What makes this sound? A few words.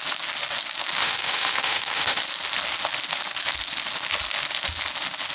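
frying pancake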